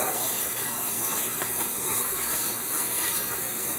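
CNC plasma cutter torch cutting through steel plate: a steady hiss.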